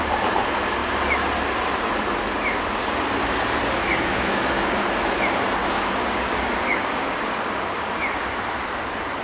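Steady road-traffic noise from cars driving along a wide city street. Over it, a short high chirp repeats evenly about every one and a half seconds.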